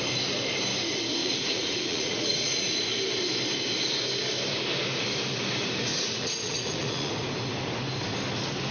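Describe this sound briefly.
New York City subway R142 train pulling out of the station and running past at close range, its motors and wheels giving a steady low rumble.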